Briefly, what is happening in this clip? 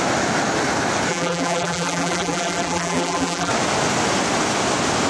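Muddy, swollen river in flood rushing past, a steady, even rush of water.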